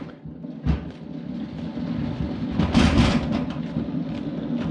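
Hand-cranked stainless-steel VINGLI tangential honey extractor spinning up: the crank gearing whirs and the frame basket rumbles steadily as it gathers speed, after a couple of knocks near the start.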